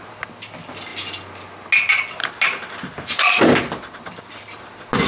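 A glass beer bottle being opened and handled: light metal-and-glass clicks and clinks, with two short rushes of noise, one around the middle and a louder one near the end.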